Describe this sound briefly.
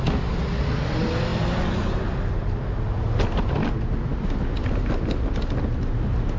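Road traffic on a city street: a steady rumble of cars and tyres going by.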